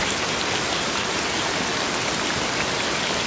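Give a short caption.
Steady rain falling, a constant hiss with scattered sharp ticks of single drops.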